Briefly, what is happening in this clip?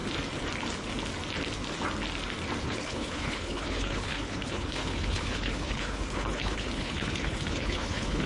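Steady heavy rain: an even hiss with many small drop ticks.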